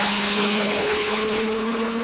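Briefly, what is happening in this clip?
DTM touring cars with 4.0-litre V8 race engines accelerating past one after another. Each engine's pitch climbs, drops at a gear change.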